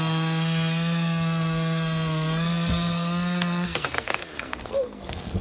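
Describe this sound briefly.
Husqvarna 562 XP two-stroke chainsaw at idle.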